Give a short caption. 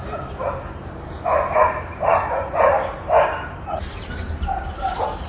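A dog barking repeatedly, in two runs of short barks.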